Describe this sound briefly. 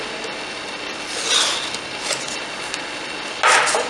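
Handling noise from a small cardboard box in thin plastic wrap, as it is being opened.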